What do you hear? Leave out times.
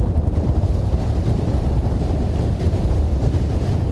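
Wind buffeting the camera microphone: a steady, loud low rumble.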